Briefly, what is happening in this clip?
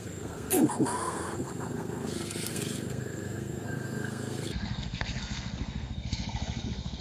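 Small Versus Carbotech 2000 spinning reel being cranked to retrieve a lure: a steady low whirr with fine rapid ticking.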